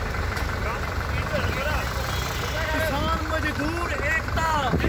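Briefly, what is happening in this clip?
Diesel tractor engines running steadily as a convoy drives past, a continuous low rumble.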